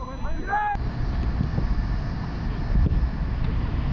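Wind rumbling on the microphone outdoors: a loud, steady low rumble that begins abruptly about a second in, after a second of voices. A few faint knocks sound through it.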